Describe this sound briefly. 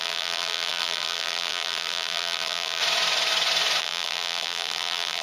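Pathescope 200B 9.5mm film projector running at a steady pace: an even mechanical whirr and rattle of the motor and film transport, unchanging throughout.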